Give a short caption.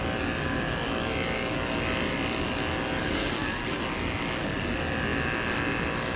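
Corded electric dog grooming clippers running steadily as the blade shaves a poodle's curly coat.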